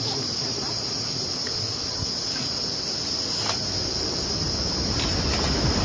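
Insects shrilling in one steady, high-pitched drone over a low outdoor murmur.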